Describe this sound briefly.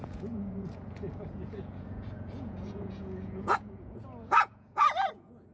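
A man's low, drawn-out chanting voice.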